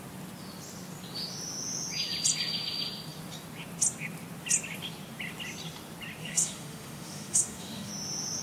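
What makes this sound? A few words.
birdsong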